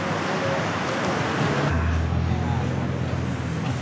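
Steady street traffic noise, with a low steady hum joining about halfway through.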